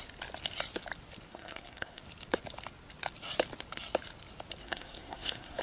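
Spoon stirring a pot of wild garlic while beaten egg is poured in, making irregular light scrapes and clicks against the pot.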